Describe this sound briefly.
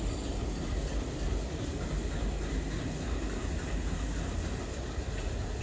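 Two coupled WDM3D diesel-electric locomotives, with ALCO 251 engines, running together at low speed. A continuous heavy engine rumble, with the steel wheels rolling over the track.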